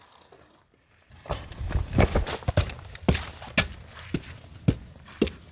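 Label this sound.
footsteps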